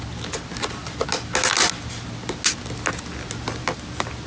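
Duct tape being pulled and wrapped around the necks of two plastic bottles: scattered short crackles and clicks, with a brief ripping stretch a little under two seconds in.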